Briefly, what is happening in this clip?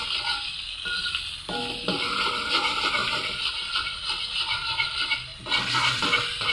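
Chopped aromatics frying in hot oil in a wok.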